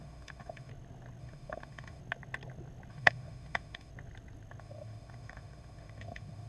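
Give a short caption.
Underwater sound picked up by a GoPro in its waterproof housing: a steady low hum with scattered sharp clicks.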